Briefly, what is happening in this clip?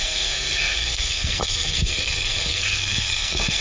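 Underwater sound picked up by a camera in a waterproof housing: a steady high crackling hiss, broken by scattered sharp clicks and knocks.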